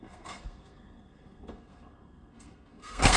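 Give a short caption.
Apartment door being opened, with a few clicks and knocks of the latch and handle.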